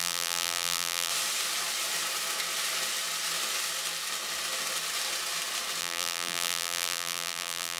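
Onion, garlic and green chilli paste sizzling in hot oil in a pot while it is stirred with a spatula: a steady high frying hiss.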